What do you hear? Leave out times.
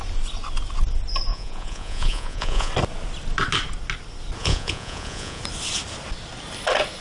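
Hard plastic clicking and scraping as the WaterGuru Sense skimmer-lid housing is pushed open at its tabs and its two halves are handled.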